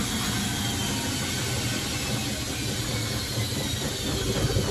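Bosch WFF1401 washing machine running on a spin, its drum and brushed motor making a steady mechanical rumble and hum. A faint motor whine falls in pitch toward the end as the drum slows. The motor has new bearings and brushes, and the brushes are still a little loud.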